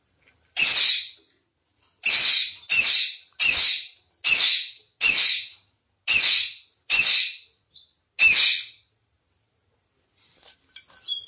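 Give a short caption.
Red-crowned kakariki (red-fronted parakeet) calling.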